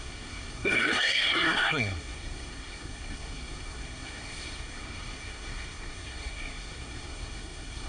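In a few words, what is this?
human voice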